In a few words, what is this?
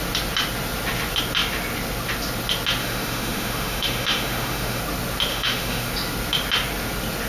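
remote control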